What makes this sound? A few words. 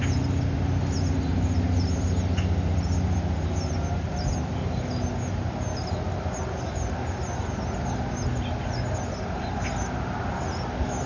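songbird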